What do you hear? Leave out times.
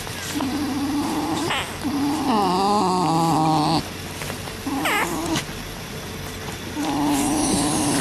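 Basenji puppy squeaking and whining while it suckles from its mother: several short high squeaks that slide down in pitch, between longer held whines.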